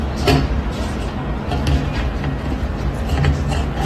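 Light clicks and taps of a fashion doll being handled and fitted onto its black doll stand, with two sharper clicks about half a second in and near the end, over a low room hum.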